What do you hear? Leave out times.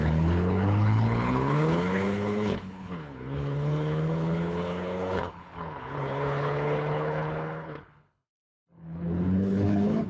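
Supercar engines accelerating, each rise in pitch falling back at a gear change.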